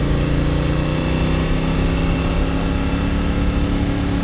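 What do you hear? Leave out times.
Ducati Monster 900's air-cooled L-twin engine under way, its pitch rising and falling through the gears on a slow uphill ride.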